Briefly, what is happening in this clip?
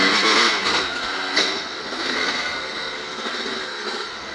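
Blue Yamaha dirt bike engine being ridden, revving up and down under changing throttle.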